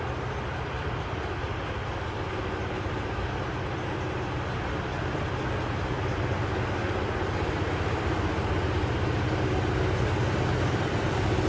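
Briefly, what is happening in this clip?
A freight train led by three EMD GP38-series diesel locomotives approaches, its diesel rumble growing steadily louder.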